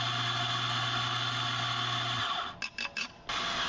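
Electric espresso grinder running steadily, grinding coffee beans into a portafilter with a low motor hum and a gritty hiss. It cuts off suddenly a little over halfway through. A few sharp clicks follow near the end.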